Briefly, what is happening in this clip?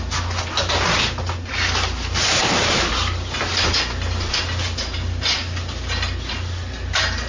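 Irregular clicks, clanks and light rattles of an Origami folding metal wire shelf being handled, unfolded and its shelves snapped into place.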